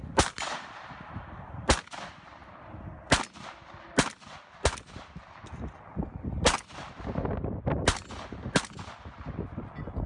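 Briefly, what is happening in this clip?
Vepr 12 semi-automatic 12-gauge shotguns firing in fast strings at steel targets, the steel ringing after hits.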